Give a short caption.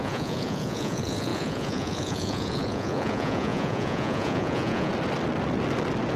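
Strong wind buffeting the microphone on a moving 70 cc motorcycle, over the steady running of its small engine.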